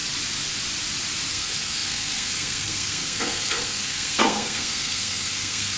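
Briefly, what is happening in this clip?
A steady hiss with a low hum underneath. A few light metallic clicks and knocks from tools on the stainless steel agitator shaft and hub.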